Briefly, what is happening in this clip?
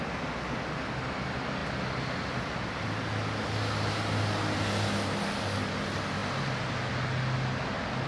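Street traffic: vehicle engines running and cars passing, a steady road noise with a low engine hum that comes and goes.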